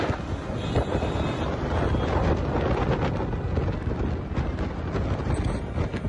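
Wind buffeting the microphone over the steady road noise of cars moving at highway speed.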